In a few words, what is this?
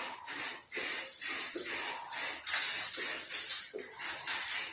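spray can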